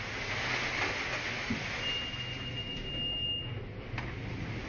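Storm wind and heavy sea noise heard from inside a cargo ship's bridge, over a steady low hum. A high steady whistle is held for about two seconds midway, and a sharp click comes near the end.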